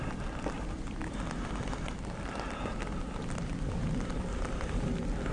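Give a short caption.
Footsteps of a person walking outdoors, with a steady low rumble of wind or movement on the microphone and scattered sharp clicks.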